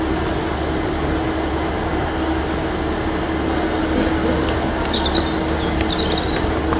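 Diesel multiple unit standing with its engine idling: a steady low hum under a general rumble. Small birds chirp and twitter several times in the second half.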